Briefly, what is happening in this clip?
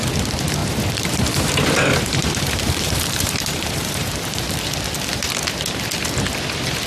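Small campfire crackling faintly: scattered sharp pops and snaps over a soft hiss.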